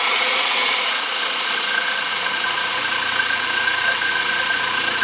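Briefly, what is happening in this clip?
Milling machine running with a spiral end mill cutting into a wooden cleaver handle: a steady motor whine under the noise of the cut.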